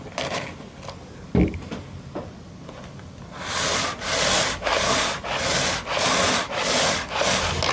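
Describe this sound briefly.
Folded cardstock wheels of an origami combination lock rubbing and clicking as they are turned by hand.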